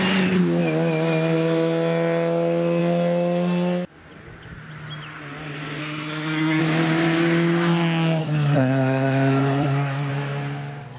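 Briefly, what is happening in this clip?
Rally car engines run at high revs as the cars pass at speed on a tarmac stage, with the engine note stepping down and rising again through gear changes and lifts.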